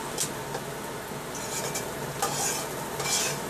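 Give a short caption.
Diced onions sizzling as they fry in oil in a pot, stirred with a metal spoon that scrapes and clicks against the pot at irregular moments.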